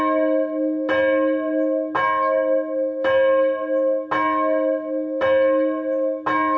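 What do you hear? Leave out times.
A swinging church bell, one of the 1922 KID Jesenice cast-steel bells, rung by its electric swing motor.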